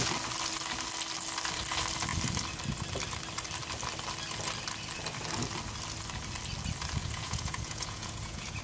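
Tofu sizzling and crackling in a hot frying pan, with a low rumble underneath.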